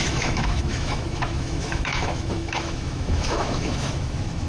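Wing nut being spun off its stud by hand: a few faint, scattered light clicks and ticks over quiet room tone.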